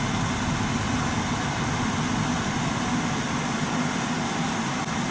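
Steady whir and hiss of a running fan with a faint low hum, even throughout.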